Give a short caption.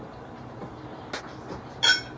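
Tableware clinking during a meal: scattered small clicks of a spoon and fingers against plates and bowls.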